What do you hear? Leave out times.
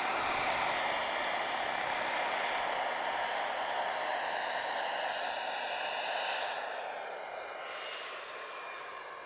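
Large-scale radio-controlled Bell 47G-3B-1 model helicopter, powered by a Wren 44 turbine, flying with a steady whine and rotor sound.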